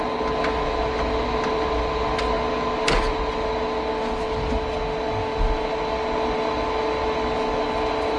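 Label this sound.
air conditioner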